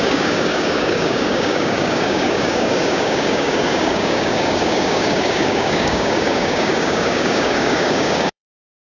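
Fast river current rushing steadily past, an even hiss of moving water that cuts off suddenly near the end.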